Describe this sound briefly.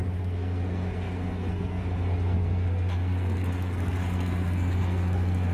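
EMD FL9 diesel locomotive engine running with a steady low drone as the train moves slowly past.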